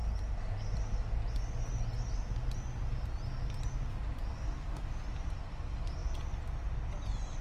all the mornings of the ... - jul 23 2013 tuesday 08:14